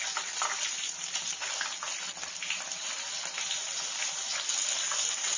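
Hot rice bran oil sizzling steadily in a kadhai as stuffed pieces are deep-fried, a constant high hiss with small crackles.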